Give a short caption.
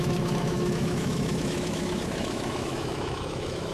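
KAI diesel-electric locomotive's engine working hard as it hauls a passenger train toward and past, growing louder as it approaches.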